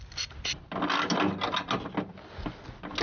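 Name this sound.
cordless drill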